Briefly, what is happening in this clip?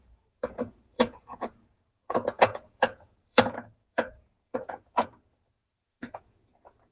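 Steel L-shaped hex key clicking and clinking against the bolt and metal parts at the base of a top-load washer's agitator as it is turned and refitted stroke by stroke to tighten the agitator onto its shaft.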